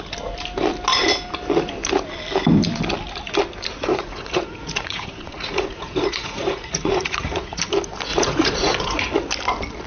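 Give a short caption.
Several people chewing and eating at a table.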